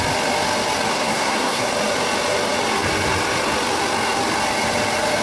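Handheld hair dryer running steadily, an even rush of air with a faint motor whine.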